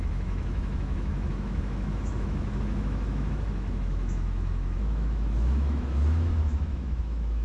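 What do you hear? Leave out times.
1988 Toyota Van's four-cylinder engine idling steadily, running again on a new coil pack after the old one had been arcing.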